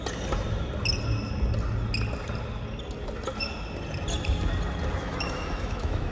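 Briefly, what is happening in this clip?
Sports-hall sounds during crossminton play.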